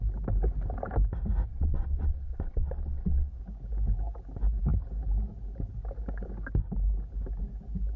Coquina Beach Mangrove, Bradenton Beach, Florida, USA - Red Mangrove Prop Roots
Contact mics attached to red mangrove prop roots that move against each other with the changing surf.
Florida, United States, 22 March 2021